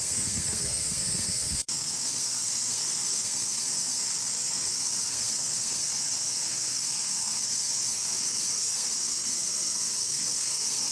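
Steady high-pitched buzzing of cicadas, with a low rumble under it for the first two seconds and a brief break in the sound about two seconds in.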